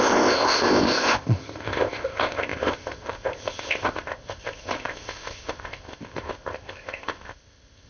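Loud slurp of black-bean-sauce instant noodles (Chapagetti) sucked up from the bowl for about the first second, then close-up wet chewing of the mouthful with many small smacks and clicks, fading out shortly before the end.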